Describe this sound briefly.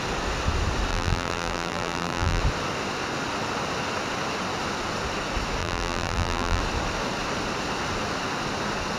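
Waterfall cascading in thin streams down a tall rock face: a steady rush of falling and splashing water.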